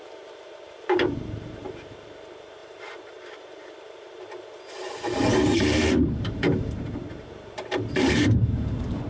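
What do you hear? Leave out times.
Cordless drill driving screws into a wooden support board.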